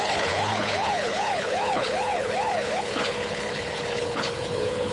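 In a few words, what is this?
siren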